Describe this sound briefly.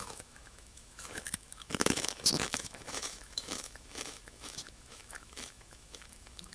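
A mouth chewing a crunchy orange snack, picked up close on an earphone microphone: scattered crunches and wet mouth clicks.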